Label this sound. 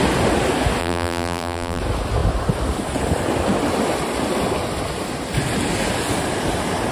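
wind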